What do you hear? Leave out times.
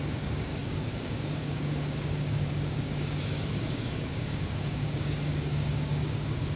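Steady factory machinery noise from a stainless steel tube production line.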